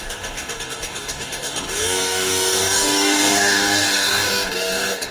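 Small dirt-bike engine idling with a rapid even ticking, then revved up about two seconds in and held at higher revs for roughly three seconds before dropping back.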